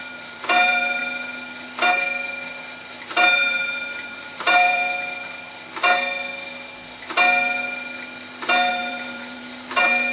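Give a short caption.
Vintage Lincoln pendulum wall clock striking.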